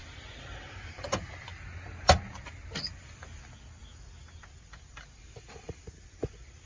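Truck cab door being opened: a latch click and knocks, the loudest about two and a half seconds in, then lighter ticks and taps, over a steady low rumble.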